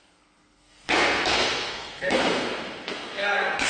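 Heavy thuds on a wooden parquet floor, typical of foot stomps in a martial-arts demonstration, ringing in the hall. Two loud ones come about a second apart after a quiet first second, then a lighter one, with a short voice sound near the end.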